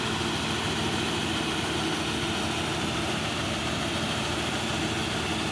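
Hira Harvest King 985 combine harvester running steadily while its unloading auger discharges grain: a constant engine and machinery drone.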